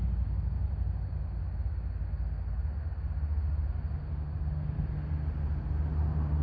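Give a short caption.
A vehicle engine idling steadily: a low, even drone with a faint high steady whine above it.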